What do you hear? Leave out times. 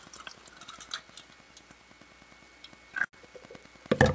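Plastic water bottle being handled: a few sharp clicks.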